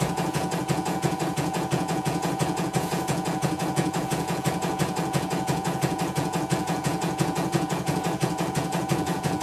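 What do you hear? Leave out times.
Computerized embroidery machine stitching a design: fast, even needle strokes over a steady motor whine, running without trouble on its final test after a repair for rough, grinding rotation.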